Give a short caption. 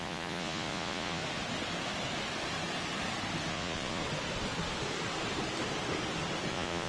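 Steady rush of a creek's water falling and running over rocks, an even sound without a break.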